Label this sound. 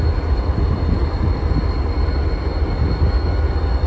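diesel locomotive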